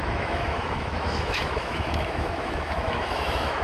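Steady background noise: a low rumble under an even hiss, with a few faint ticks.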